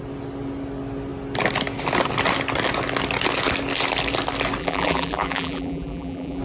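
Plastic bag of shredded mozzarella crinkling for about four seconds as a hand rummages in it and pulls out cheese, starting about one and a half seconds in, over a steady faint low hum.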